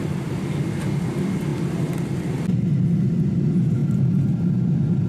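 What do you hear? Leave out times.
Steady airliner cabin noise: the low drone of the jet engines and the airflow along the fuselage.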